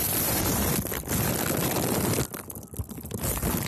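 Loud crinkling and rustling of a foil helium balloon rubbing against the microphone as helium is sucked out of it, with a short lull a little before three seconds in.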